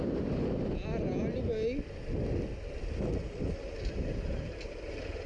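Wind buffeting the microphone of a camera on a moving motorcycle, with the bike running underneath it. A voice is heard briefly about one and a half seconds in.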